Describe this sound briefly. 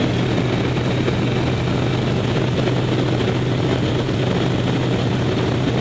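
Propeller aircraft's engine and propeller heard from inside the cabin in flight: a steady, unchanging drone with a low hum and a higher tone over a rushing noise.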